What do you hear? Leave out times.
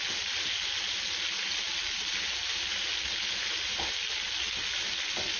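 Prawns frying in hot oil in a pan: a steady sizzle with small pops and spits, and now and then the scrape of a wooden spatula stirring them.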